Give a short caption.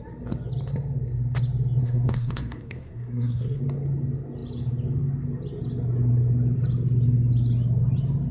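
Small birds chirping repeatedly in the background over a low, steady hum that swells and fades.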